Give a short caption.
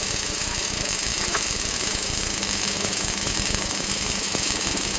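Welding arc of an automatic pipe welding machine burning along a pipe seam.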